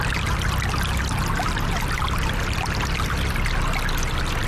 still poem, Drava, Slovenia - flux
Drava river and her playful waves on dunes of rounded stones
Starše, Slovenia, 5 October 2012, ~18:00